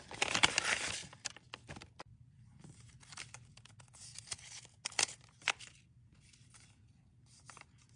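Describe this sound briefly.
Paper rustling and crackling as a homemade paper blind bag is handled and opened, in short crinkly bursts with quiet gaps.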